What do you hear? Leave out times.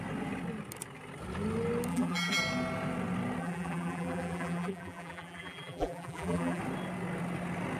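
Backhoe loader's diesel engine working under load, revving up and dropping back again and again as it scoops dirt and dumps it into a trolley.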